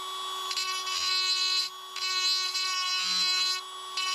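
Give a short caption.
A small handheld electric power tool running steadily with a high motor whine, its sound changing and dipping briefly several times as it works on the part.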